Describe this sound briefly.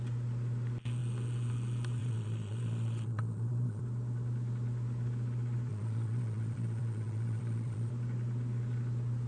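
A steady low hum, unchanging in pitch and level.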